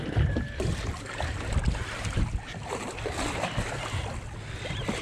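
Wind buffeting the microphone and water slapping against the hull of a drifting boat, with scattered light knocks and clicks.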